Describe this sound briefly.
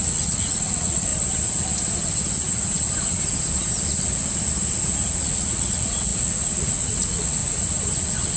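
Steady high-pitched drone of insects over a low background rumble, with faint scattered bird chirps.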